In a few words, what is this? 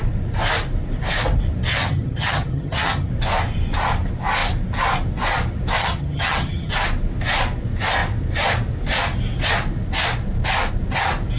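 dog brush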